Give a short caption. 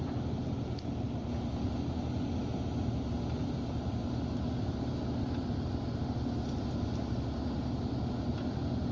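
JCB 3DX backhoe loader's diesel engine running steadily while the backhoe arm digs and swings, with a few brief knocks.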